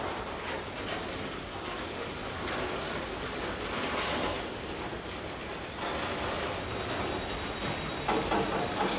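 Freight train of autorack cars rolling past on the near track: steel wheels running on the rails, a steady, continuous noise.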